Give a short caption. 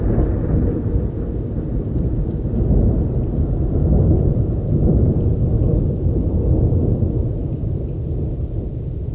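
Long rolling thunder.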